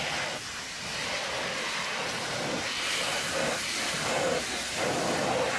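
Hot-water pressure washer jet hissing steadily as it blasts grease off a semi truck's steel fifth-wheel coupling, dipping briefly about half a second in as the spray shifts.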